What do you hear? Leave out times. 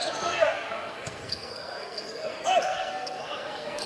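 Court sound of an indoor basketball game: a basketball bouncing on the hardwood floor and sneakers squeaking, over the murmur and voices of the crowd in a large hall.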